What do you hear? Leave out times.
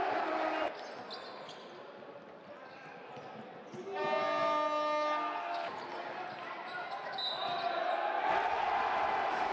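Game sound in a basketball gym: a ball bouncing on the hardwood and voices from players and crowd, with loud surges and abrupt jumps where plays are cut together.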